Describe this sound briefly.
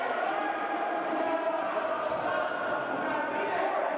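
Basketball game on a hardwood gym floor: the ball dribbling and bouncing, with short high sneaker squeaks and players' and spectators' voices. Everything echoes in the hall.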